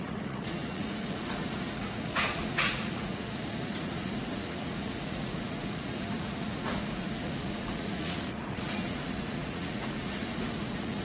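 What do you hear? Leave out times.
Laser engraving machine running while it etches a glass turned on a rotary attachment.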